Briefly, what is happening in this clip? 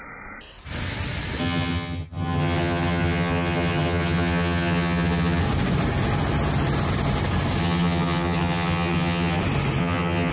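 Road sweeper's gutter broom brushing along the curb, a steady muffled scrubbing noise.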